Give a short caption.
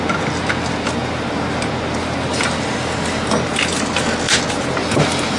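Small clicks and light knocks of a flood lamp's reflector being handled and fitted onto the lamp.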